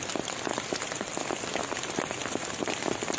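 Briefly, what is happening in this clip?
Rain falling on forest foliage.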